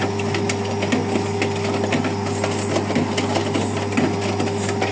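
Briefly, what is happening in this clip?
Brandt 522 top-loading washing machine running, with a steady motor hum and its drum turning.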